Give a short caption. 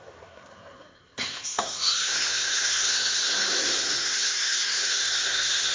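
Tool changer of a Morbidelli router converted to CNC, running an automatic tool-change cycle.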